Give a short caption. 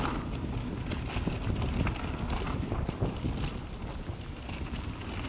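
Haibike XDURO Nduro e-mountain bike ridden down a rough trail: wind buffets the action-camera microphone over a steady clatter of tyres, chain and frame on stones and roots, with many small knocks throughout.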